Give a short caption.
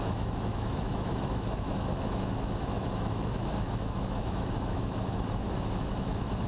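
Cessna single-engine plane in cruise, heard inside the cockpit: the piston engine and propeller drone at a constant pitch, over a steady rush of air.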